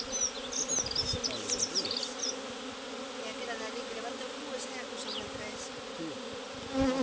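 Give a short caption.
Honeybee swarm buzzing steadily as the bees move onto the frames and into a new hive, many flying around close by.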